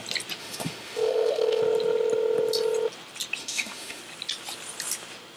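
Telephone ringback tone heard through a phone's speaker: one steady ring of about two seconds, starting a little over half a second in, while the outgoing call waits to be answered. A few faint clicks come before and after it.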